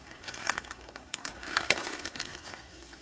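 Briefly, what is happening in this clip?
Clear plastic packing wrap crinkling faintly, with a few scattered soft clicks and rustles as it is handled.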